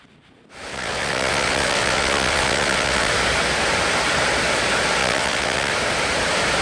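Steady rushing noise that starts abruptly about a second in and then holds even.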